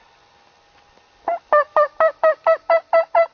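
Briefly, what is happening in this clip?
Turkey yelping.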